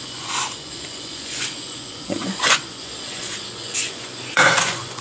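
Hands mixing sliced potatoes in a flour and gram-flour coating in a steel bowl: a few soft, scattered rustles. Near the end comes a single sharp knock, the loudest sound.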